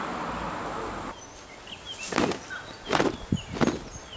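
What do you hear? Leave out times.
Garden ambience with a small bird repeating short high chirps, and the handling of laundry pegs.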